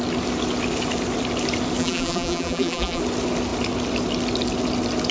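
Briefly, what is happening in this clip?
Melted butter sizzling in a pan: a steady fizzing crackle, with a steady low hum underneath.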